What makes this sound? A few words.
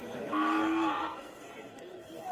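cow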